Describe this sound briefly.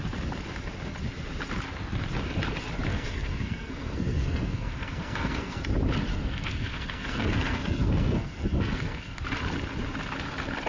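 Mountain bike riding down a dirt trail: wind buffeting the camera microphone over the tyres rolling on dirt. Frequent short knocks and rattles come as the bike goes over bumps.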